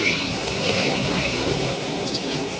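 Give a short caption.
Sea surf washing on a sandy shore as a soft, steady hiss.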